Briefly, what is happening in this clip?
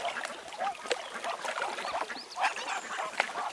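Mute swans and their cygnets calling on the water.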